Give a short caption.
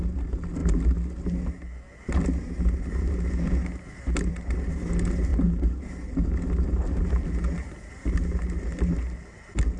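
A full-suspension mountain bike rolling fast down a dirt trail: continuous tyre noise and a deep rumble of rushing air on the camera microphone.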